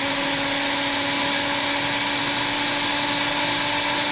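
Countertop blender motor running steadily, pureeing peas, garlic, basil, parsley and water into a smooth pea puree.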